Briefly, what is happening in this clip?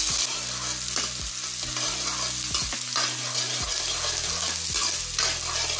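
Chopped onions and chilies sizzling in hot oil in a steel kadai, the tempering for kadhi, while a spoon stirs and scrapes them around the pan with frequent small clicks against the metal.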